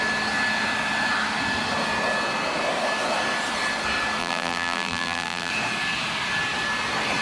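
Vacuum cleaner running steadily, its motor holding a high whine over a loud rush of air.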